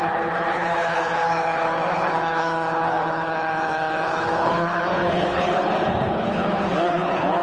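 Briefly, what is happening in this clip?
Several go-kart engines running at race speed together. Their pitch rises and falls over and over as the karts accelerate and ease off around the track.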